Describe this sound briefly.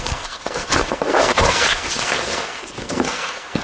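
Corrugated cardboard scraping and rustling as an inner speaker box is worked out of a larger outer shipping box, with a few dull knocks of box against box.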